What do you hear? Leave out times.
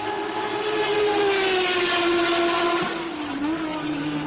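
Renault Megane Trophy race car's 3.5-litre V6 running at high revs, its pitch climbing slowly as the car accelerates.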